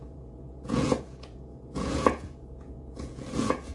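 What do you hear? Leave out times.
Chef's knife chopping an onion on a wooden cutting board.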